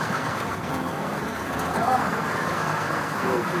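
International DT466 inline-six turbo diesel of a school bus running steadily at low revs, heard from inside the cab. Faint voices are heard in the background.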